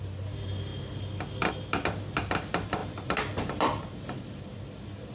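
A steel spoon knocking and scraping against a non-stick frying pan as mashed boiled potato is pressed and stirred in it: a quick run of light clicks over about three seconds, the loudest two a little after the middle.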